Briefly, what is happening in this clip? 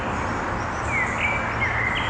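Woodland birds singing in short chirping phrases over a steady background rush.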